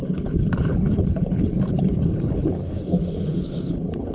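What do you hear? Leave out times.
A scuba diver breathing through a regulator, recorded underwater.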